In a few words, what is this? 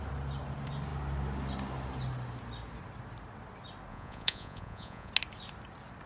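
switch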